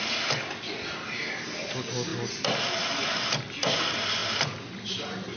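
Soda fountain pouring cola into a foam cup in a few separate spurts, the stream hissing and the cola fizzing, over background voices.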